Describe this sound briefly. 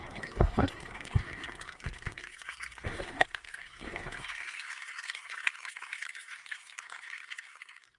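A small mountain-side trickle of water running over rocks and splashing into a shallow pool, a steady hiss.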